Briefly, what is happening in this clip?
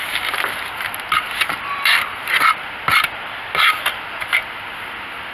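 A small hand trowel scooping a fine mulch and garden-soil mix and tipping it into a planter pot.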